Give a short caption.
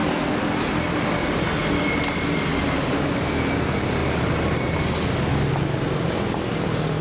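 Steady traffic noise from a busy highway.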